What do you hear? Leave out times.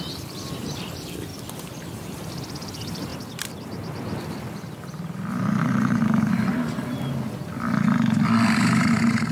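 Rutting bison bellowing.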